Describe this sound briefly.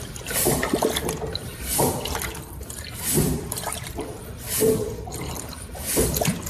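Water heater tank draining through a garden hose into a plastic bin.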